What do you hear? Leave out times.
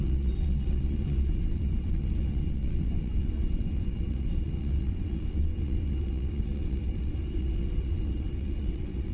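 Cabin noise of a Boeing 737-800 with CFM56 engines rolling out on a wet runway just after landing: a loud, steady rumble of engines and wheels that slowly eases as the aircraft slows.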